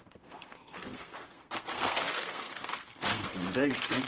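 Rustling and crinkling of a shoe box and its paper wrapping being opened and handled, with a sharp crackle a little under two seconds in.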